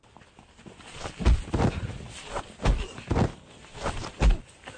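Staged fistfight on trodden snow: a run of irregular heavy thuds and scuffs from kicks, blows and stamping feet, about six loud ones.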